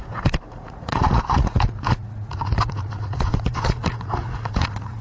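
Irregular metal clicks and knocks of a combination wrench being fitted onto a front shock absorber's upper mounting nut, mixed with handling bumps. A low steady hum comes in about one and a half seconds in.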